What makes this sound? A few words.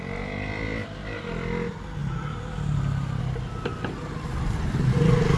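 motorcycle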